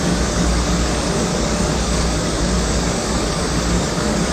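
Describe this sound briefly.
Steady, even hiss with a low hum underneath, unchanging throughout.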